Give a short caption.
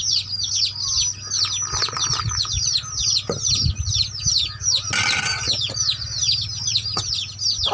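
Many birds chirping in a dense, unbroken stream of quick, high, falling chirps, with occasional knocks and scrapes of a metal slotted ladle stirring flour in a steel plate.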